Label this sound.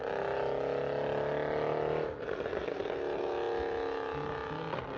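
car exhaust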